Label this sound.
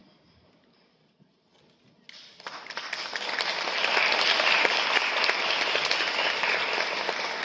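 audience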